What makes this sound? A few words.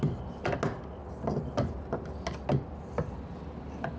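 screwdriver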